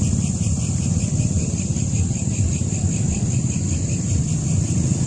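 Steady low rumble of road traffic, with a constant high hiss over it.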